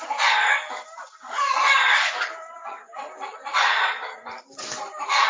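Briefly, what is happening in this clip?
Flock of Kadaknath chickens clucking and calling almost without a break, with a few louder, long drawn-out calls.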